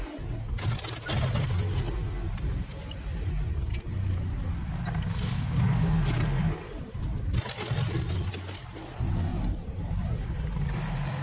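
Engine of an earth-moving machine working as it pushes dirt along a gravel forest road, a heavy low rumble that rises and falls with the load.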